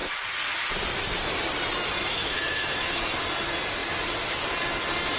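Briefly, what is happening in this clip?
Angle grinder with a thin cutting disc slicing through sheet steel.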